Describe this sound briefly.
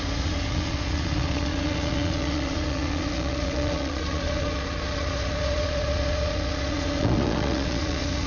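JCB tracked excavator's diesel engine running steadily, with a constant hum and whine throughout.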